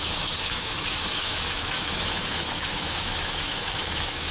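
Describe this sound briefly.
Chicken pieces and sliced onions sizzling steadily as they fry in hot ghee in a pan.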